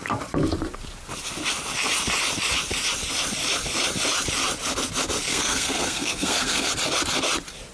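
Paper towel wetted with denatured alcohol scrubbed rapidly back and forth over a Poundo cutting board, a steady rubbing that starts about a second in and stops shortly before the end. The scrubbing is lifting black residue off the board's surface. A few light knocks come just before the rubbing starts.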